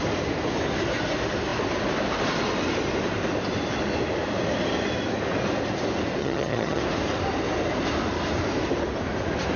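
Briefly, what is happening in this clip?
Double-stack intermodal freight cars rolling past: a steady rumble and clatter of steel wheels on the rails.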